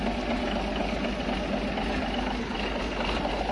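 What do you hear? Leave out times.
Large diesel engine running at raised speed.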